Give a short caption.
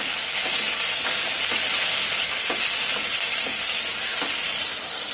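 Shallots sizzling in hot sesame oil in a clay pot, with black peppercorns just added.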